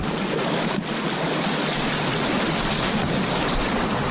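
Shallow creek water rushing steadily over a rocky riffle close by, with a couple of faint ticks.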